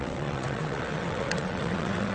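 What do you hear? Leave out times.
Police pickup truck's engine running steadily as the truck moves off.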